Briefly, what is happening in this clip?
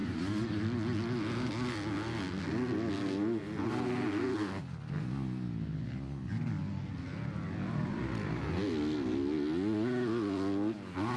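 Four-stroke motocross bike engines revving hard on a dirt track, the pitch climbing and falling with the throttle, with several brief drops where the rider backs off.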